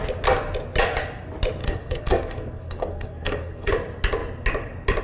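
Sharp metallic clicks and taps, two or three a second at uneven spacing, from hand tools working against the steel shaft and bearing housing of an old KUKA robot arm during teardown.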